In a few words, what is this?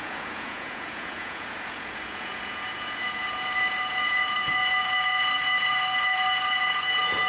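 crossing bell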